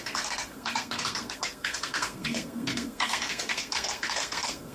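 Fast typing on a computer keyboard: quick runs of keystroke clicks as a modem dial command is typed in, stopping near the end.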